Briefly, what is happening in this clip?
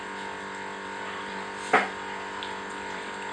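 Two Abyssinian cats eating from a stainless steel bowl: a few sharp clicks against the metal.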